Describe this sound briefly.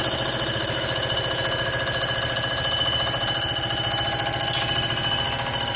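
Comec ACF200 head-surfacing machine's cutter taking a light 0.002-inch skim cut across a cast-iron IHC C60 cylinder head, running with a steady mechanical whine.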